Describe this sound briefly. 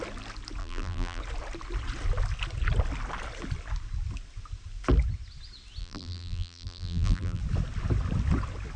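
Kayak paddle dipping and dripping.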